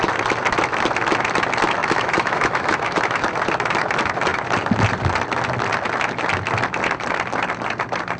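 A crowd applauding: dense, steady clapping that eases off slightly near the end.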